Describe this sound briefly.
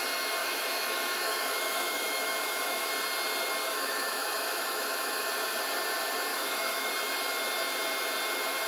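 Electric air pump running steadily while it inflates a chamber of an inflatable boat through its high-flow valve: a constant rush of blown air with a few steady whining tones over it.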